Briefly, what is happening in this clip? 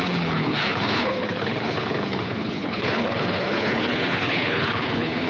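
A pack of motorcycles idling low.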